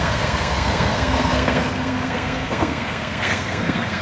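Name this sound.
ambience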